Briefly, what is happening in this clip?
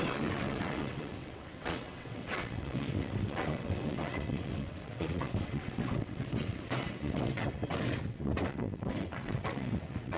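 Express passenger train running through a junction at speed, its wheels clattering irregularly over rail joints and points over a steady rumble.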